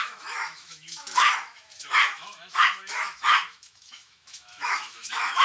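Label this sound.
dog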